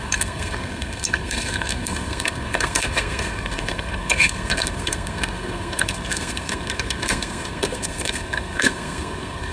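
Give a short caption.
Scattered plastic clicks and clacks as the case of a PS4 N14-200P1A power supply is pried open by hand and its circuit board lifted out.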